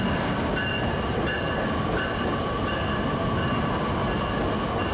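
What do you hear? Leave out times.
Metra Electric commuter train pulling out below, a steady rumble of wheels and running gear with several high-pitched tones held over it.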